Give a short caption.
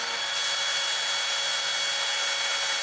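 Home-built CNC router running as its spindle and small end mill carve hard foam: a continuous machine whine with several steady tones.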